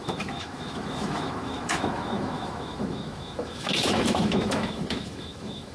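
A cat's paws scrabbling and knocking on a narrow wooden ledge high on a wall: a single sharp knock about two seconds in, then a burst of rattling, thumping knocks about four seconds in as the cat scrambles along.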